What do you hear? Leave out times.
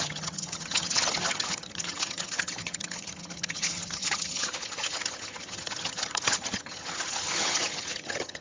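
Packaging of chocolate-covered biscuits being opened: crinkling and tearing of the wrapper and box, and handling of the clear plastic tray.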